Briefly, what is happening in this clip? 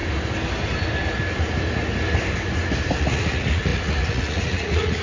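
Railroad tank cars of a loaded oil train rolling steadily past: a continuous low rumble of steel wheels on rail, with faint wheel squeals now and then.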